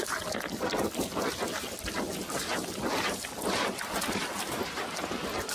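Rustling and brushing of grass and bushes against a moving person, mixed with handling noise of fingers on the phone's microphone, in a dense irregular run of scrapes; one sharper crack near the end.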